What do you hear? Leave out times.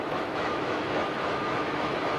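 Freight cars of a Conrail freight train rolling past.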